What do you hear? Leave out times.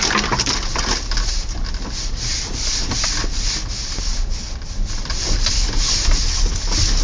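Branches and brush scraping and snapping against an off-road vehicle's body as it pushes along an overgrown track, heard from inside the cab over the engine's low rumble.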